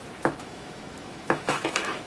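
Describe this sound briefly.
Small metal clicks and scrapes of needle-nose pliers working bare bus wire into place on a radio chassis.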